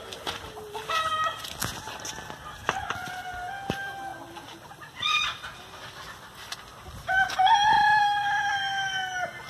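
Chickens calling: a few short calls in the first half, then one long crow of about two seconds starting about seven seconds in.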